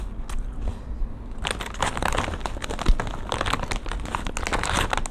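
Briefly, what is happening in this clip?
Crunching of cheese-flavoured puffed snack balls being chewed.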